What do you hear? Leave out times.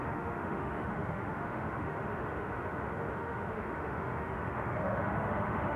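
Double-headed steam train, LNER A1 Pacific 60163 Tornado piloting GWR King class 6024 King Edward I with 14 coaches, running at speed. Its steady rumble grows gradually louder as it approaches.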